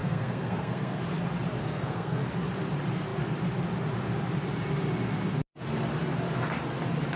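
Steady rumble of road traffic, with a brief complete dropout about five seconds in. Near the end there are a few light clicks as cardboard packaging is handled.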